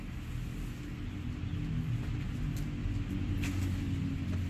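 Low, steady engine rumble of a motor vehicle running nearby, growing a little louder about two seconds in, with a couple of faint clicks.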